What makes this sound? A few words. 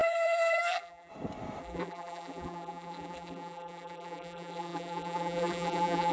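freight train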